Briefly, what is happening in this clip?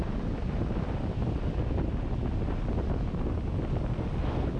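Steady wind buffeting the microphone of a camera mounted outside a 4x4 as it drives along a beach. It makes a continuous, heavy low rumble with no breaks.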